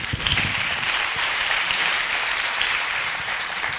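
Audience applauding in a hall, breaking out suddenly and slowly tapering off near the end.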